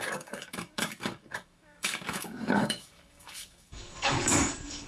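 Handling noise from a phone being picked up and carried: a run of small clicks and taps on the microphone, with louder knocks near the middle and again about four and a half seconds in.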